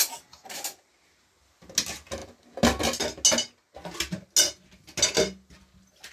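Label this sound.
dishes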